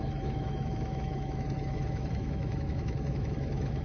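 Helicopter running in flight, heard from inside the cabin: a steady low drone of rotor and engine with a thin steady whine above it.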